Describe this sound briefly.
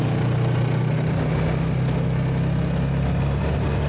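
Motorcycle engine of a passenger tricycle running steadily under way, heard loud and close from inside its sidecar, with road and wind noise.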